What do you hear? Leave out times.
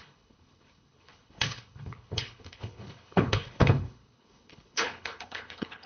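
Handling noise at a wooden workbench: irregular knocks and clicks as alligator clip leads, wire and a chopstick are picked up, unclipped and set down.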